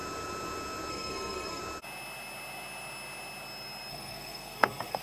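Handheld magnetic induction heater running with its coil around a seized, rusted bolt: a steady fan-like hiss with thin high whining tones. The sound jumps about one and a half seconds in, and near the end a run of sharp ticks comes over the hiss.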